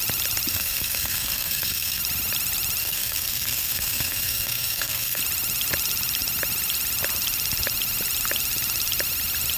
Allotment Soup have created a pond here. This recording was made as part of two days of sound walks with local schools organised by Art Gene. It was a warm sunny spring day with light wind. The recording was made at lunchtime between two school visits. It's a stereo mix of three hydrophones spread across the pond. On the left and right are Aquarian Audio H2a's and in the centre an Ambient ASF-1. Some light eq. SD MixPre-10t.